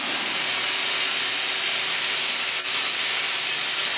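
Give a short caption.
SNX nVision contour edgebander running while a panel's edge is fed through it by hand to apply edgebanding.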